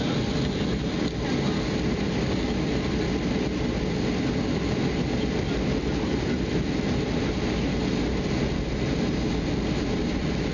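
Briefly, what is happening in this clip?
Cabin noise of a Boeing 737-400 rolling along the ground: a steady, loud, low rumble of its CFM56 jet engines and wheels.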